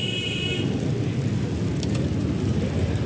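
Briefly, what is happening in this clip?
Street traffic running steadily.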